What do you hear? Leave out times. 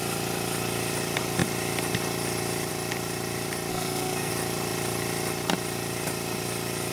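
Small electric air compressor running with a steady hum while it feeds air to a model beam steam engine at about 7 psi. A few light clicks now and then.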